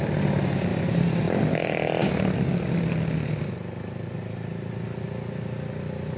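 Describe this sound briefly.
Racing ATV engines running and revving on a dirt track.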